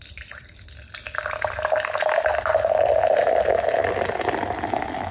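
Dark soda poured in a thin stream into a tall glass, splashing and fizzing with a crackle of bursting bubbles as the foam builds. The pour starts about a third of half a second in and grows louder over the next couple of seconds.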